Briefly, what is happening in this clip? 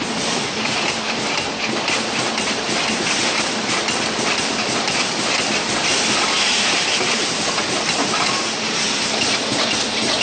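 Packing-line machinery running.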